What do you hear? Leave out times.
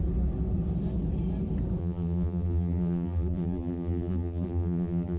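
Jet airliner cabin noise while taxiing: a steady low rumble from the engines at taxi power, with a constant hum over it.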